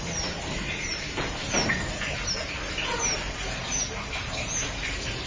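Caged birds chirping: a short, thin, falling high note repeated about every three-quarters of a second, with a few fainter lower chirps. A single sharp knock sounds about one and a half seconds in.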